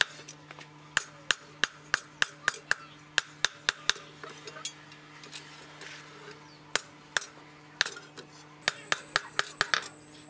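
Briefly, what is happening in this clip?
Hand hammer striking a steel knife blank, cut from a broken brake disc rotor, on a small post anvil.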